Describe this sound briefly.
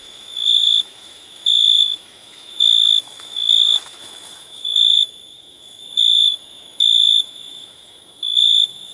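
Night insects.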